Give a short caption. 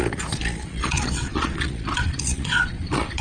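A person eating boiled instant noodles with chopsticks from a pot: close, irregular chewing and slurping mouth sounds with scattered small clicks.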